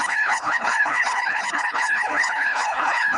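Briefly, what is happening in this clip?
A large flock of lesser Canada geese honking, many birds calling at once in a dense, continuous chorus as they circle and drop in close.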